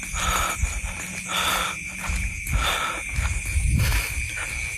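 Night insects trilling steadily on one high pitch, with soft hissy sounds recurring about once a second and a low rumble underneath.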